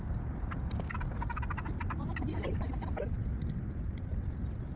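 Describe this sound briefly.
Pruning shears snipping watermelon vines and leaves rustling as the shoots are pulled away, in short sharp clicks, over a steady low rumble of wind on the microphone.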